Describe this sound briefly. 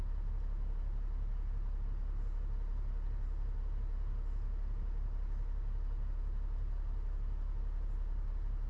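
Cabover semi truck's diesel engine idling steadily, heard from inside the cab.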